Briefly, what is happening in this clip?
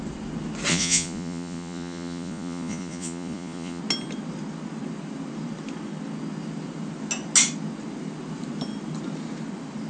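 A few light metallic clinks as hand tools and parts knock against the engine.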